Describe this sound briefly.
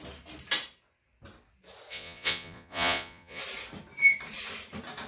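Thin stainless steel sheet being fed through a hand-cranked three-roll slip roller and handled on it: irregular scraping, rubbing and knocking of the sheet metal.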